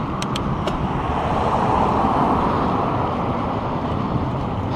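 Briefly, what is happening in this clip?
Cars passing on the road beside a moving mountain bike, over a steady rush of wind on the microphone.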